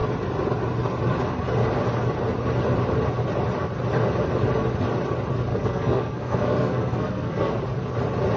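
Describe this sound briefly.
American gas clothes dryer running with its gas burner lit and burning in the combustion tube: steady machine noise from the motor and blower, with a low hum.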